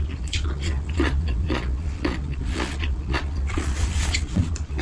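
Close-miked chewing of a mouthful of rice and side dishes: soft wet clicks and light crunches about two a second, with one louder click about four and a half seconds in.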